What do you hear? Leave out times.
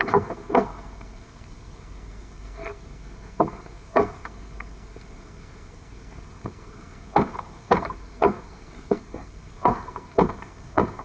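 Ax striking wood.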